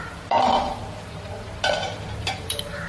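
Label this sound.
dishes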